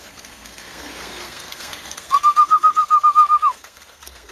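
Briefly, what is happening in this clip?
A flock of pigeons in flight around a pole perch, heard against a steady rushing noise.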